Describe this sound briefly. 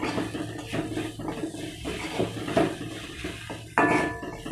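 Metal spatula scraping and clinking against a metal wok as chopped onion, green chillies and spices are stir-fried.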